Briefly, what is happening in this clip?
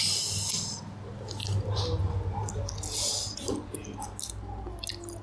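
Shells of cooked prawns being peeled by hand: crisp crackles and clicks, with a few longer tearing rustles, mixed with close-up chewing.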